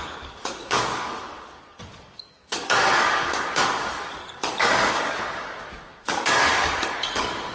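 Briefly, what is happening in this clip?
Squash rally: a squash ball struck by rackets and smacking off the walls about a dozen times, each hit ringing on in the echoing hall.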